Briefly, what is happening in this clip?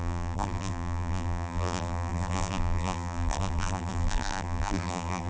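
Outdoor ambience beside a football pitch in play.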